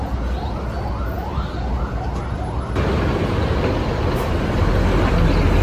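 A bus's siren-like horn sounds a rising whoop about twice a second, then stops about three seconds in. The bus's engine noise grows louder after that, toward the end.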